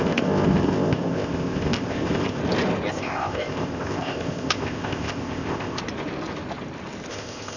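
Car driving, heard from inside the cabin: steady road and engine noise with wind buffeting the microphone, and faint voices underneath.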